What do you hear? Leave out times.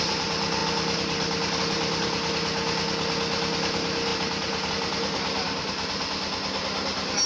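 Stainless steel sugar grinding mill running steadily, belt-driven, grinding granulated sugar fed into its hopper.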